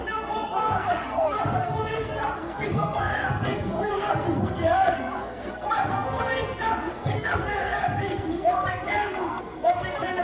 Calçadão de Londrina: Greve geral - Greve geral / General strike
Panorama sonoro: participantes de uma greve geral contra as reformas impostas pelo presidente Michel Temer discursavam com apoio de carros de som enquanto um grupo de manifestantes jogava capoeira em meio aos outros. Muitas pessoas participavam da manifestação com apitos e palavras de ordem. A passeata percorreu toda a extensão do Calçadão, atraindo atenção de pessoas que não participavam dela. O comércio aberto, fechou as portas durante a passagem dos grevistas.
Sound panorama: participants in a general strike against the reforms imposed by the Federal Government were speaking with the support of sound cars while a group of demonstrators played capoeira among the others. Many people participated in the demonstration with whistles and slogans. The march ran along the length of the Boardwalk, attracting attention from people who did not participate. The open trade, closed the doors during the passage of the strikers.
28 April 2017, 12:01